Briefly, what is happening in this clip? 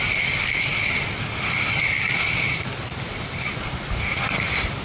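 Shimano Biomaster 1000 spinning reel being cranked in short spells with brief pauses, its gears whirring as the lure is retrieved.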